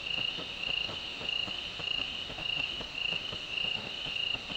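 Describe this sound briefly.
Crickets chirping steadily at night.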